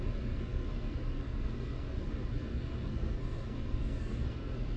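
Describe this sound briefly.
Steady low rumble inside a Metrolink commuter train coach as the train rolls slowly into a station and comes nearly to a stop.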